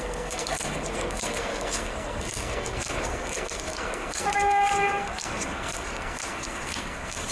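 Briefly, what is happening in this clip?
Gloved hands kneading and folding soft bean-paste dough, with irregular sharp sticky clicks and crackles of the gloves on the dough.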